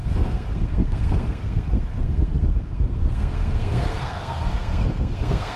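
A motor vehicle's engine running loudly under throttle, with falling whines in the last couple of seconds.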